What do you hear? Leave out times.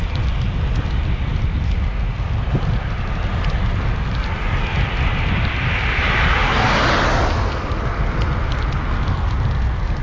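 Wind rumbling over the microphone of a camera on a moving bicycle.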